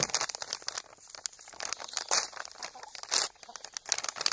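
Plastic bag of garden soil amendment crinkling and crackling as it is handled, in an irregular run of rustles.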